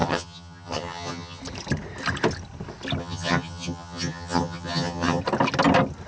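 Standing water sloshing and splashing in a flooded car-trunk battery well as a hand works in it, irregular splashes throughout. The water has leaked in through clogged convertible-top drains.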